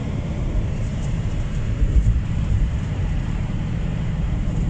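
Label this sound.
car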